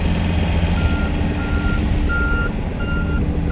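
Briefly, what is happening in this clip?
Komatsu PC55MR-3 midi excavator's diesel engine running under load.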